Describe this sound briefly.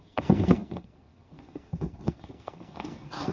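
Brown kraft paper packing crinkling and rustling as it is lifted and handled, among a few short clicks and knocks from the box.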